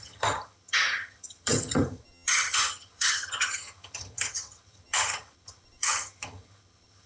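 Light, irregular clicks and scrapes of a fork against a metal baking tray as baked cookies are lifted off it and set on a wire cooling rack.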